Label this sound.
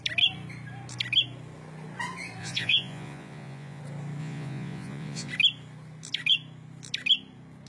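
songbird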